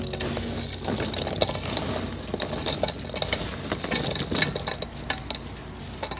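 Gloved hands tossing and mixing chopped, salted raw fish in a stainless steel bowl: a continuous wet, crackly rustle with many scattered clicks.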